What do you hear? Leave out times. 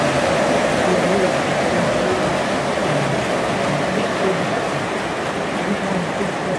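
O-gauge model trains running on three-rail track: a steady rushing rumble of metal wheels and electric motors that holds level throughout.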